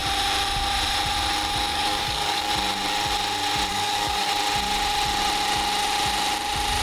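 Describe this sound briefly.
Bosch GSB 550 550 W hammer drill in hammer mode, boring into a masonry wall.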